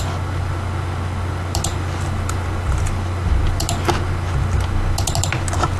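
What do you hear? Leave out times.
Typing on a computer keyboard: a few short runs of keystrokes with pauses between them, over a steady low hum.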